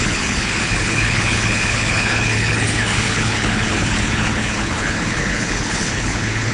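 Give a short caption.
Steady din of mask-making machines running on a factory floor.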